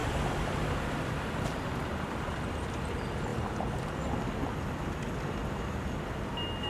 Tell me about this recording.
A busy day in the city center. Recent research indicates that this is one of the noisiest points in the city. Recorded with ZoomH8